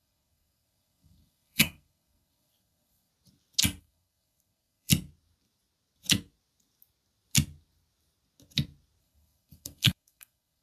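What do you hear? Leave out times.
Fingers poking into thick aloe soothing gel in a plastic tub, each poke giving a sharp wet pop.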